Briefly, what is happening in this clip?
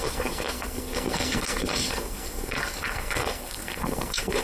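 Close-miked chewing and biting of a hand-eaten meal of string bean adobo with liver, fried tilapia and rice, with scattered sharp crunches throughout.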